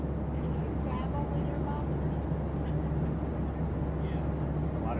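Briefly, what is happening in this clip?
Steady low drone of an airliner cabin in flight, with faint, indistinct voices of people talking nearby.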